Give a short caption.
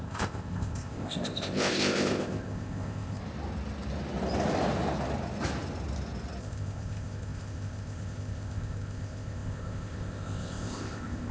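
Street traffic: a steady low rumble of passing vehicles.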